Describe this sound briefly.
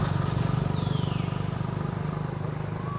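A motor vehicle passing along the road.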